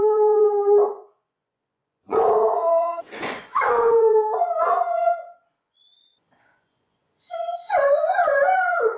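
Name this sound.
dog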